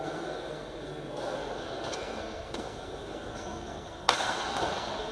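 Badminton racket striking a shuttlecock during a rally: a sharp crack about three and a half seconds in, the loudest sound, then a lighter hit about half a second later, over steady background noise.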